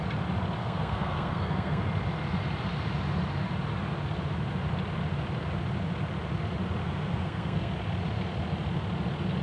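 Virgin Australia Airbus A320-232's IAE V2500 turbofan engines running at taxi idle as the airliner taxis: a steady rumble with a hiss above it.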